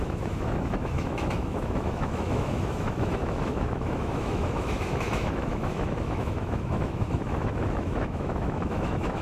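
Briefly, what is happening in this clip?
Ananthapuri Express passenger train running at speed, heard from an open coach doorway. The wheels rumble steadily on the rails and wind buffets the microphone.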